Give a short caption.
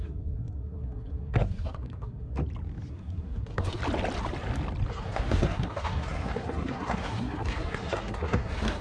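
Double-bladed kayak paddle strokes splashing in the sea, with water washing around the kayak.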